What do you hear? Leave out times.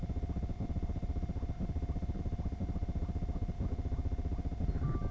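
Supermarket checkout background noise: a steady low rumble with a faint constant hum.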